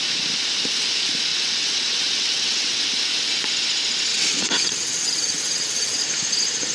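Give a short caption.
Steady high-pitched insect chorus, a hiss of crickets.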